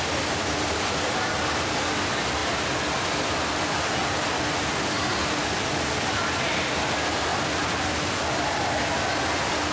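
Continuous din of spectators and swimmers cheering and shouting in an echoing indoor pool hall during a swim race, over a steady low hum, with a louder shout near the end.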